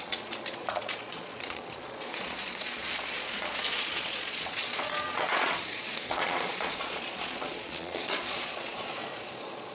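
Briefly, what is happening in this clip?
Rice and egg frying in oil in a hot wok, sizzling, while a metal wok ladle scrapes and clacks against the pan as it stir-fries them.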